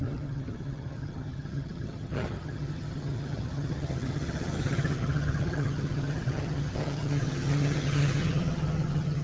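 Street traffic: motorcycle engines running past, the rumble swelling about halfway through and again near the end.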